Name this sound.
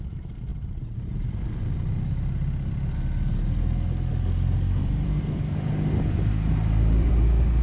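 outboard motor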